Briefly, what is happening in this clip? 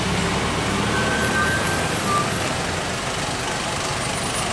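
Heavy diesel road traffic of buses and trucks, with engines running steadily.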